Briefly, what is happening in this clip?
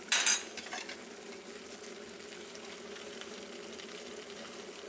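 Water and instant rice boiling in a small stainless-steel saucepan, a steady bubbling.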